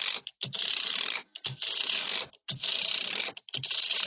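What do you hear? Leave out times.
Magnetic balls clacking together.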